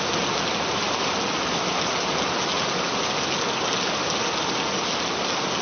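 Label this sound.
rain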